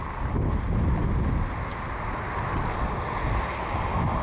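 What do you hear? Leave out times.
Wind rumbling on the microphone of a camera carried on a moving bicycle.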